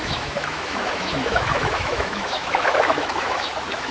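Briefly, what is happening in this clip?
Stream water sloshing and splashing in small, irregular splashes around a man wading chest-deep as he works a fishing net against the bank.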